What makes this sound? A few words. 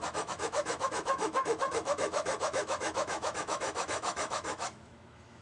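file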